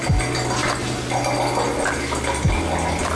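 Aperol being poured from its bottle into a wine glass over a little mineral water: a faint trickle of liquid, with a few dull low thumps.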